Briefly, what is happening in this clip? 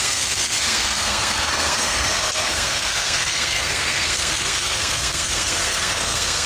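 Steady rain hiss that swells and fades several times.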